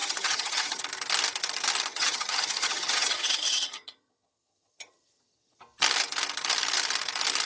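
Half-inch-drive impact gun with a 14 mm deep socket hammering on a catalytic converter bolt, in two long runs about two seconds apart with a short click in the pause between them.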